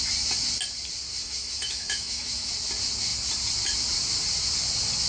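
A metal spoon clinks a few times against a small glass bowl while stirring a vinaigrette of olive oil, balsamic vinegar and salt. Underneath is a steady, high-pitched chirring of insects.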